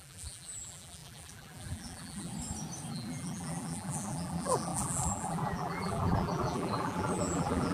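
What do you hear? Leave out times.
Outdoor ambience.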